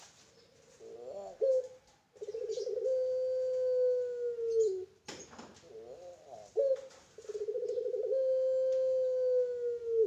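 Puter pelung, a domestic Barbary dove bred for its long-drawn coo, calling twice. Each call opens with a few short wavering notes, then holds one long steady coo for about three seconds that sinks in pitch at the end. A sharp click falls between the two calls.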